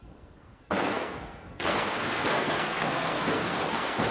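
A string of firecrackers (a traca) going off on the street. A first loud burst comes about a second in, and just under two seconds in a dense, rapid rattle of bangs begins that keeps on going.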